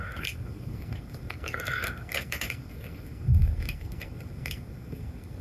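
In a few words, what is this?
plastic figure parts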